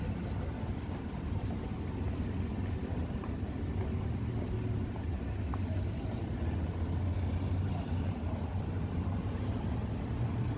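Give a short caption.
Steady low rumble of street traffic, with a few sharp clicks as the juice machine's clear plastic pick-up door is pulled open and the cup taken out.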